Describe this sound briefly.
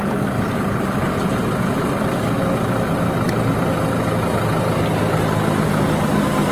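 Heavy truck diesel engines running steadily at low speed.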